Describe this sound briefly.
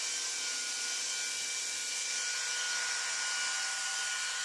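Corded electric cutting tool cutting into a hedge: its motor switches on and runs with a steady, high-pitched whine.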